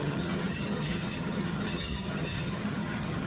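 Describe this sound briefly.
Freight cars rolling past close by: a steady rumble of steel wheels on rail, with high-pitched wheel squeal coming and going in several stretches.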